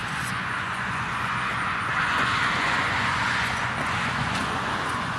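Passing road traffic: a steady rush of vehicle noise that swells about two to three seconds in and then fades again.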